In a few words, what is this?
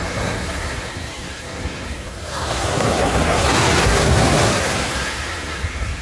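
waves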